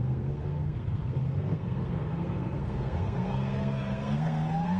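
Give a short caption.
Off-road race truck engine running hard around a dirt course, the revs climbing and falling as it accelerates and backs off.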